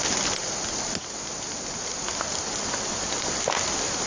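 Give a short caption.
Birch bark and a bundle of thin dry twig kindling burning, crackling with frequent small irregular pops over a steady hiss.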